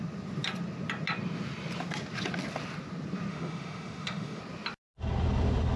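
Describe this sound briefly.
Camp stove's gas burner running under a stainless steel kettle.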